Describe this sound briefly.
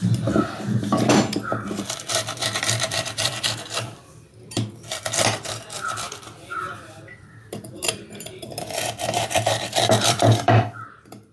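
A plastic scraper's edge pressed and dragged through a thin sheet of sesame-and-sugar brittle on a wooden rolling board, scoring it into pieces while it is still warm.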